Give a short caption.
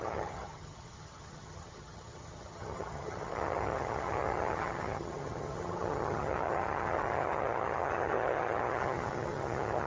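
A boat's engine idles with a steady low hum while sea water washes and slaps against the hull in repeated surges.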